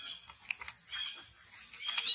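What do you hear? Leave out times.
Many short, high-pitched animal chirps and squeaks repeating throughout, over a continuous high-pitched whine.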